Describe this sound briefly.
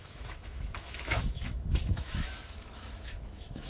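A small hand shovel digging soil out of a woven bulk bag and tipping it into terracotta pots: irregular scrapes, rustles and knocks.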